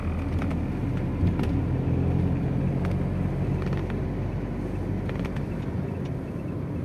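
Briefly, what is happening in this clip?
Road and engine noise inside a moving car's cabin: a steady low rumble.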